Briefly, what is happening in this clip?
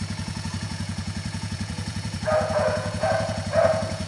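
Four-wheeler (ATV) engine idling steadily.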